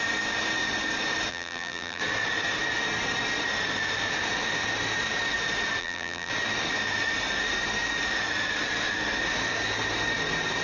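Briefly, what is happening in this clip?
Syma S009 toy coaxial RC helicopter in flight: its small electric motors give a steady high whine over rotor noise, the pitch dipping slightly now and then as the throttle changes.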